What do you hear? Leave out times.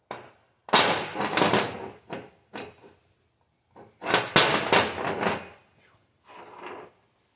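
Metal gears clanking and scraping as they are set down and shifted around on a steel diamond-plate workbench, in several separate bursts of clatter.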